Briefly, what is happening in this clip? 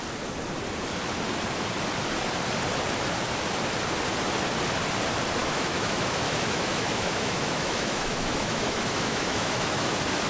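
Steady rush of a woodland stream cascading in white water over rock ledges in a small waterfall.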